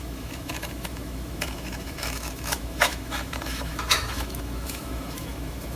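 Scissors snipping paper: a handful of short, irregular snips with light paper rustling between them.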